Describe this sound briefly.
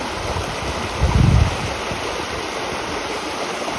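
Mountain stream running over rocks: a steady rush of water.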